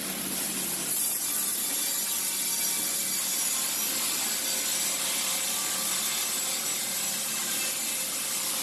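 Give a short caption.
Industrial horizontal band sawmill running and cutting a log: a loud, steady sawing noise of the blade in the wood, with a few sharp knocks in between.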